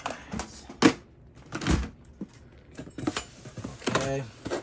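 Hands moving a metal tin box and a cardboard box: a sharp knock about a second in, a dull thump about two seconds in, and lighter scraping and rustling between.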